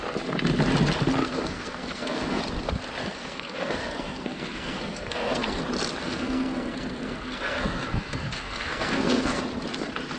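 Mountain bike rolling down a dirt singletrack: steady tyre noise over the dirt, with scattered knocks and rattles from the bike over bumps, and wind buffeting the microphone.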